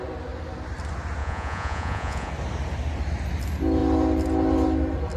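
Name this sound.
train horn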